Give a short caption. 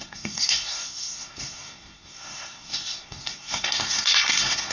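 A sheet of paper being folded and handled: irregular rustling and crinkling, with frequent short, sharp crackles.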